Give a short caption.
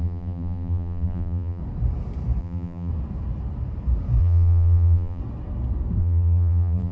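Low rumble of a vehicle's engine and road noise heard from inside the cab, swelling louder a couple of times.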